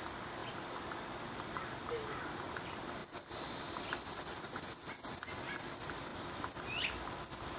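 Small songbirds at a feeder, house finches and chickadees, chirping high and quick. After a couple of short chirps, a long run of rapid high chirping starts about halfway through and lasts a little over two seconds, followed by a few short calls.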